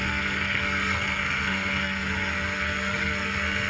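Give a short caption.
Ski-Doo touring snowmobile engine running at a steady cruising speed, heard from on board: a constant drone whose pitch holds steady throughout, with a steady rushing hiss over it.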